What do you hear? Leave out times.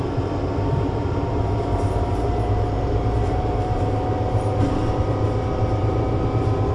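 Solaris Urbino 18 IV articulated bus with a 240 kW DAF diesel engine and Voith Diwa 6 automatic gearbox running in service.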